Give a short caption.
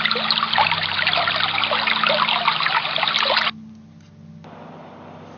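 ANFURIG HFD-600 white noise machine playing its brook sound through its speaker: a loud, crackling rush of running water.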